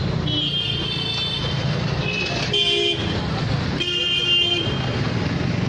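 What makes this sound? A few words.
car horn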